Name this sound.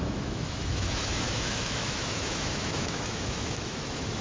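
volcanic eruption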